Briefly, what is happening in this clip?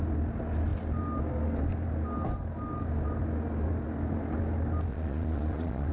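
Bobcat skid steer's diesel engine running steadily at working speed.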